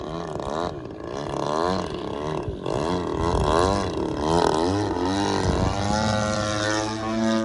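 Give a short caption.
Two-stroke gasoline engine and propeller of a 91-inch RC aerobatic plane in flight, its throttle changing constantly.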